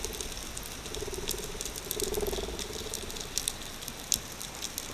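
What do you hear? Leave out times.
Underwater reef ambience heard through a camera housing.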